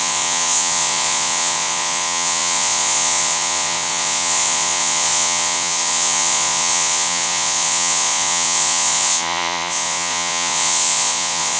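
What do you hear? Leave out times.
Compressed-air siphon-feed spray gun hissing as it sprays wood finish, cutting out for a moment a few times as the trigger is released, over the steady drone of an air compressor running.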